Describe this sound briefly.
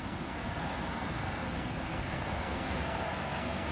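Diesel engine of a heavy Nissan Diesel (UD) CDA 260 cargo truck running as it pulls through a bend, a steady low engine drone mixed with tyre and traffic noise.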